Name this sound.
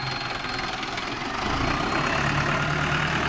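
tractor engine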